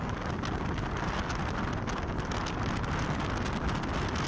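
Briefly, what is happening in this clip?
Steady rush of wind on the microphone over the rumble of a passenger train coach running at speed on the rails, heard with the microphone held out of the coach's window.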